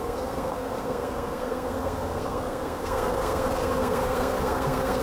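Honeybees buzzing in a steady hum around an opened bee package, growing a little louder about three seconds in.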